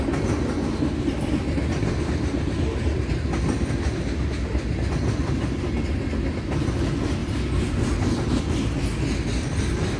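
Freight train cars rolling past at close range: a steady low rumble of steel wheels on rail, with a continuing clickety-clack of wheel sets crossing rail joints.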